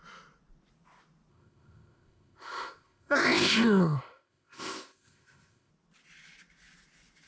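A man's pollen-allergy sneeze: a quick breath in, then one loud, forceful sneeze about three seconds in, its voiced cry falling in pitch, followed by a short breath out.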